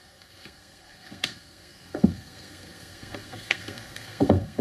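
Detachable tow bar ball neck being handled at its receiver socket: scattered metallic clicks and knocks, a dull thud about two seconds in, and a cluster of clunks near the end that is the loudest.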